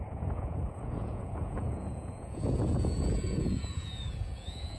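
Radio-controlled twin-engine model airplane passing low overhead, its motors and propellers giving a thin high whine that rises and then dips in pitch as it goes by. Wind rumbles on the microphone throughout, strongest near the middle.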